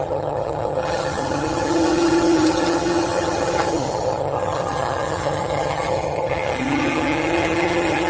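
Huina 1593 RC excavator's electric motors whining twice as the boom and bucket move, each whine rising in pitch and then holding steady for about two and a half seconds, over a steady low rumble.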